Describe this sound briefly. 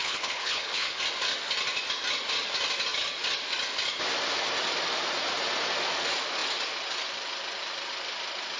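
Allis-Chalmers WD45 tractor's four-cylinder gasoline engine running at idle with an even, fast beat, on its first run after a full restoration.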